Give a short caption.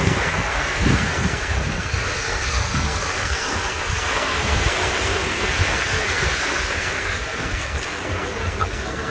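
Small waves washing onto a sandy shore.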